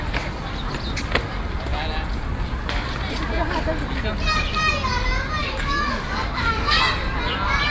伊通公園, Taipei City - Kids and parents
Kids play area, Holiday in the Park, Sitting in the park, Traffic Sound, Birds sound
Please turn up the volume a little. Binaural recordings, Sony PCM D100+ Soundman OKM II
Zhongshan District, Taipei City, Taiwan, 4 April